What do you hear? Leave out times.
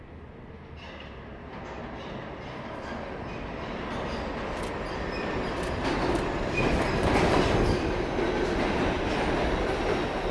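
R46 subway train pulling into an underground station.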